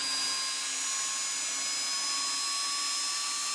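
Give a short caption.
Rolls-Royce Marine Spey gas turbine running loudly: a dense rush of air with several high whines that climb slowly and steadily in pitch as the engine speeds up.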